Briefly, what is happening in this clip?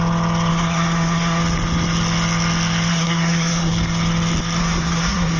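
Homebuilt single-seat helicopter's engine and rotor running steadily while it hovers just above the ground, a loud hum holding one pitch.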